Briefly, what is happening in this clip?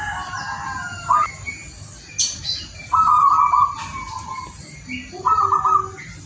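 Zebra dove (perkutut) cooing.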